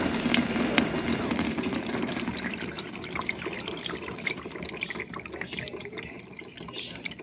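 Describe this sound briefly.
GE dishwasher running its wash cycle: a steady hum from the pump with water spraying and splashing inside the tub.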